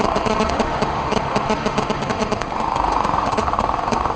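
Motorcycle running on a rough off-road track, its engine a steady rapid pulsing that grows stronger about two-thirds of the way in, with frequent sharp knocks and rattles from the ride.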